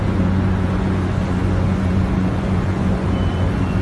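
Steady low mechanical drone of heavy port crane machinery working a container lift, an even hum that does not change.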